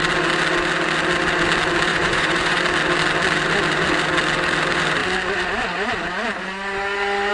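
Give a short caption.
Motor of a radio-controlled model powerboat running steadily at speed, heard close up from a camera on board.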